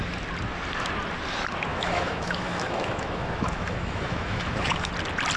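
Shallow seawater sloshing and surging around a wading detectorist as a sand scoop digs out a target, with scattered sharp clicks, the loudest about four and a half seconds in.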